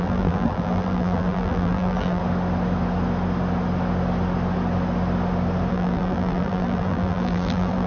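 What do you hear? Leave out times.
A diesel-hauled GO Transit bilevel commuter train at the platform: the engine hums steadily.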